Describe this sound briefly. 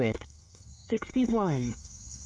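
Shots from a .25-calibre Air Venturi Avenger bullpup PCP air rifle.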